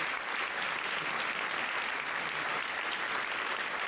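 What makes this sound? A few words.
applause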